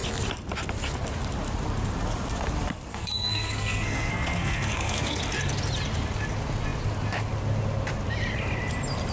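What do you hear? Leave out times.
Small terrier mutt giving a few short barks and yips as it plays with a ball, over a steady low outdoor rumble.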